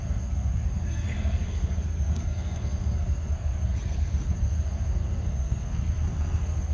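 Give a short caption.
Steady high insect drone over a constant low rumble.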